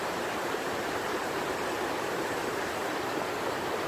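Floodwater rushing across a road in a muddy torrent, a steady, unbroken rush of water.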